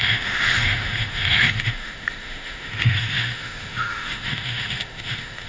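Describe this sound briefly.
Skis running through deep powder snow: a continuous hissing swish that rises and falls with each turn, broken by scattered knocks and bumps.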